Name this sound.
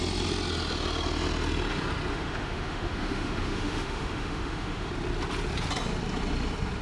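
vehicle engine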